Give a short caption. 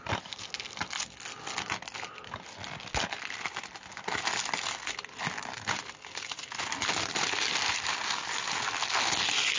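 Plastic shrink-wrap being torn and peeled off a DVD case.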